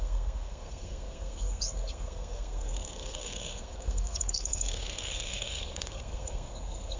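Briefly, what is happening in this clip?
Male yellow bishop giving its display calls.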